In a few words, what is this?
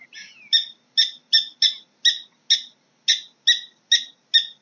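prairie dog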